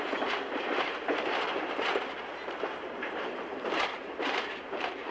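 Railroad car running along the track: a steady rumble, with the wheels clacking over rail joints at uneven intervals.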